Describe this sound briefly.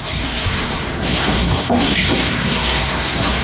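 Water spraying from a handheld shower head onto a dog in a shower stall: a steady hiss of running water with a few short knocks along the way.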